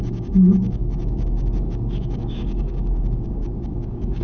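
Coloured pencil (ochre) scratching across drawing paper in quick, repeated shading strokes. There is a short hum of the voice about half a second in.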